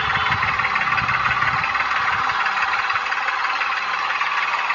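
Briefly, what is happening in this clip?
A small motor running steadily with a grinding whir and a constant hum.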